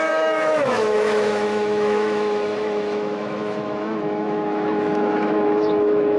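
Racing motorcycle passing flat out: its engine note drops sharply in pitch about half a second in as it goes by, then holds a steady, lower note as it carries on down the straight at full throttle.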